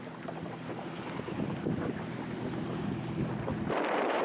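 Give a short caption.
A boat engine hums steadily, with water splashing and knocking against the hull.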